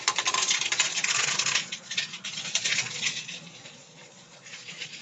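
Rapid metallic clicking and clattering from an old Ruston Hornsby stationary engine as its large flywheel is turned over by hand to start it. The clatter is loudest in the first two seconds, then eases off.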